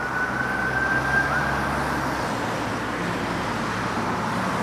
Contención Island Day 48 inner southeast - Walking to the sounds of Contención Island Day 48 Sunday February 21st
Snatches of talk as people run
walk
and wait to cross
Fathers push buggies
of sleeping babies
The runners wait
check their time
hands on knees
Jackdaws explore
a chimney
21 February 2021, ~10:00